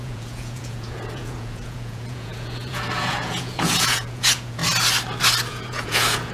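Plastic spoon scraping and rubbing baking soda powder onto super glue on an aluminum pot, as a run of short scraping strokes, a couple a second, starting about two and a half seconds in.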